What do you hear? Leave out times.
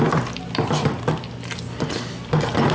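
Potato masher working mashed potatoes and cream cheese in a metal pot.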